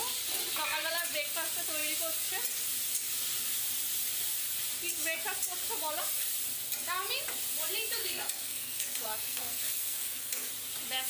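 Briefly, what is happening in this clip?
Spatula stirring and scraping vermicelli as it simmers in milk in a kadai, with a steady sizzling hiss and scattered sharp clicks.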